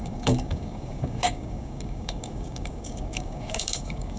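A few sharp clicks and snaps from small plastic component boxes being handled and pried at over a circuit board, ending in three quick clicks close together.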